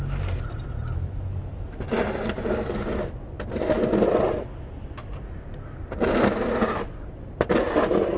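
Red plastic snow shovel pushed along a concrete sidewalk, its blade scraping through snow four times, each push lasting about a second.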